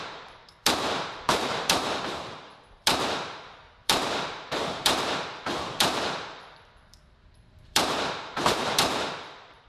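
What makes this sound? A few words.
pistol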